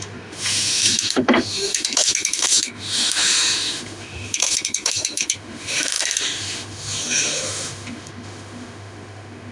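Small plastic toy popcorn cart being handled, its loose plastic popcorn pieces rattling inside the clear case in several short bursts of clicks and clatter, with a single knock about a second in.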